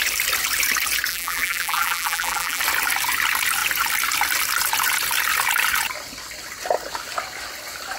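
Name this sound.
water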